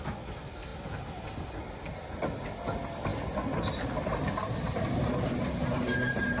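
Steam locomotive 45305, an LMS Black Five 4-6-0, with its train: steam hissing and scattered clanks and knocks from the wheels and stock. It gets louder in the second half, and a steady tone comes in near the end.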